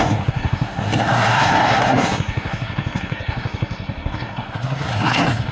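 Honda Amaze sedan creeping over a rocky dirt track: its engine runs at low revs under the crackle of tyres on loose stones. There are a few sharp knocks, two of them in the last second and a half.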